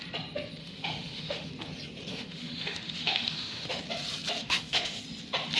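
A young dog mouthing a person's hand makes a series of short, irregular vocal sounds, along with scuffing and rustling.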